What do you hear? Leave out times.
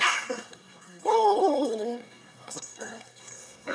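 Corgi growling in a string of short bursts while its belly is tickled.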